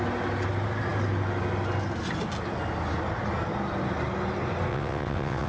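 Caterpillar 988B wheel loader's diesel engine running steadily as the loader lifts a heavy marble block.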